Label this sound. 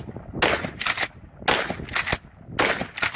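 shotgun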